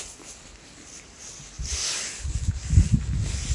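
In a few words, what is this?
wind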